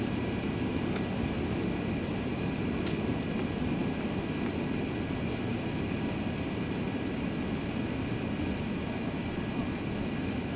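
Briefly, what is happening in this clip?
Steady cabin rumble inside an Airbus A380-800 taxiing.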